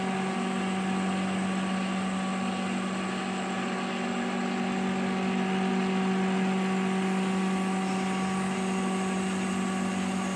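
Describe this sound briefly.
CNC milling machine's spindle running steadily at 2500 RPM while an end mill cuts a pocket in cast iron: a steady mechanical hum with several held tones over a hiss.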